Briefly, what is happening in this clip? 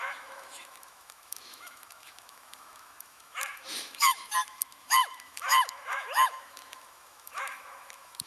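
Border collie barking in short, high, yipping barks.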